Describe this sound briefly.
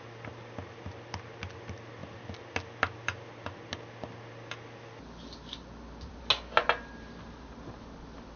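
Metal fork docking raw tart-shell dough in a fluted tart pan.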